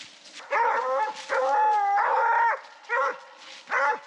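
Coonhounds barking treed: a run of loud, howling bawls, with the longest about two seconds in.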